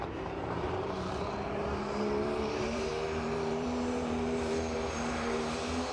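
Turbocharged diesel Pro Stock pulling tractor running hard during a pull. Its engine note rises over the first two seconds and then holds, with a high turbo whistle climbing slowly above it.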